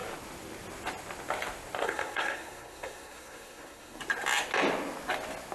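Mountain bike clattering and knocking as it is stopped and leaned against a concrete wall, a few scattered knocks with the loudest just before the end.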